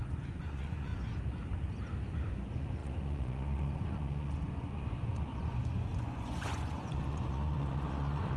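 A car engine running with a steady low rumble, which grows a little louder after about seven seconds. A short sharp click comes about six and a half seconds in.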